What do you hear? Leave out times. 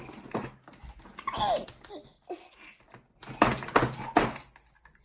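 Quick plastic knocks and clatter on a plastic high chair, in two clusters with a quieter stretch between.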